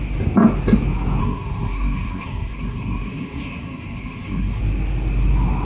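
Silicone spatula and hand working a wet marinade over whole fish in a glass bowl: mostly quiet, with two light knocks against the bowl less than a second apart, about half a second in.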